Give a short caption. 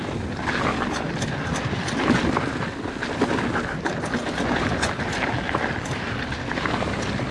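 Mountain bike rolling fast over rocky desert singletrack: tyres crunching on gravel and stones and the bike rattling over the bumps, with wind rushing over the microphone.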